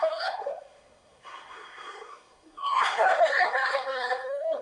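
A woman sobbing and wailing in a high, wavering voice: a short sob, a faint whimpering stretch, then a longer loud wail from about three seconds in.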